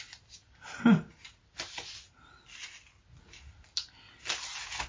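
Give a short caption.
Paper and card rustling and sliding as small paper items are handled.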